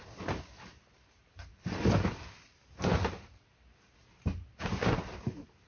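Pop-up nylon cat tunnel rustling and thudding as cats bat at it and shift inside it: a series of short, sudden bursts about a second apart.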